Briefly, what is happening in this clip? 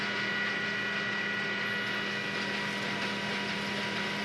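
Rice mill machinery running steadily: a dense mechanical rattle with a constant low hum and a high whine over it.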